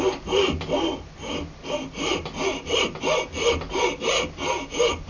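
Steel hand file rasping back and forth across the end of a wooden hammer handle held in a vise, in quick, even strokes, about three a second.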